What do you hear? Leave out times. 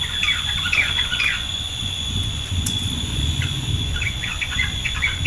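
Small birds twittering.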